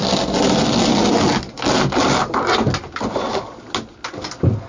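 A knife blade scraping and rasping as it cuts along the seam of old vinyl-covered wall paneling. About two seconds in come a few louder rasps, then scattered knocks and rubbing as a wooden trim strip is pulled away from the wall.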